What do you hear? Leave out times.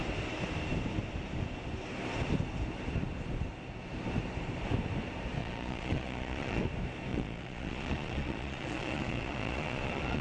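Boeing 737-900ER's CFM56-7B jet engines running at taxi power: a steady high whine over a broad rumble.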